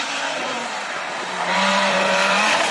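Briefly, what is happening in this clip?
Historic rally car engines revving hard on a tarmac stage. The engine note climbs and drops back with each gear change.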